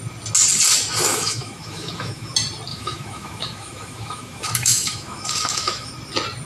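A person slurping instant noodles, with a fork and spoon clinking against a plate. Loud slurps come about half a second in and again about four and a half seconds in, with light utensil clicks between them.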